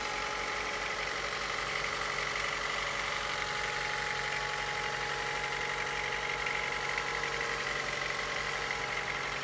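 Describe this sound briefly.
Honda Accord's 1.8-litre four-cylinder engine idling steadily, heard close up with the hood open.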